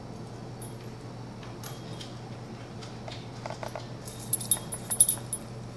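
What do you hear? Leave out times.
Golden retriever puppy moving about on a hardwood floor by a plastic gate: scattered light clicks and taps.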